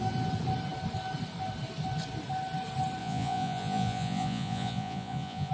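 Motorcycle engines running in a steady stream of traffic over a railway level crossing, under a continuous high-pitched tone that breaks briefly now and then.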